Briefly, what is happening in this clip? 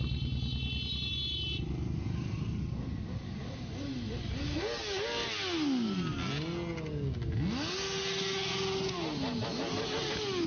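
A parade of motorcycles rumbling past in a steady stream.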